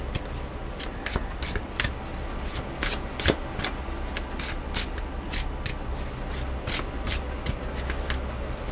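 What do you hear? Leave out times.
A deck of oracle cards shuffled by hand: a long run of irregular soft snaps and clicks as the cards slide against each other, over a faint low hum.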